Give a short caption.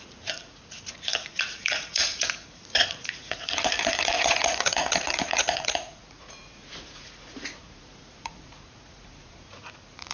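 Wire whisk beating cream cheese and sugar in a glass bowl: scattered clicks and taps of the wires against the glass.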